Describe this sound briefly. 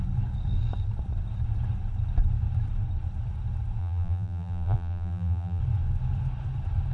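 Wind buffeting the microphone of a camera mounted on a sailing yacht under way, giving a steady low rumble. A few small sharp knocks from the boat's deck gear come through it.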